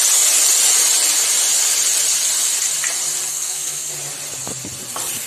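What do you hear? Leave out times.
Water poured into a hot kadai of oil-fried vegetables, hissing and sizzling loudly.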